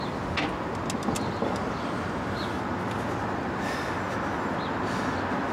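Steady city street background hum with a few sharp clicks about half a second in, from payphone keypad buttons being pressed.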